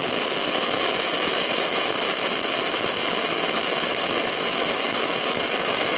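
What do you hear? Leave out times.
WR0-250 gasless flux-core wire welder running a continuous bead at maximum output, wire feed set a little over half speed: the arc goes steadily throughout, spraying spatter.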